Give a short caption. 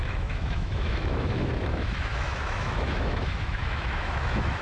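Wind buffeting the microphone: a loud rushing rumble that swells and dips.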